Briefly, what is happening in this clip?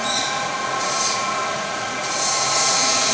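Steady drone of workshop machinery running.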